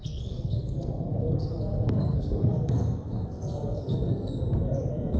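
Basketball game play on a gym court: sneakers squeaking in many short, high chirps, a ball bouncing, and players' voices murmuring underneath.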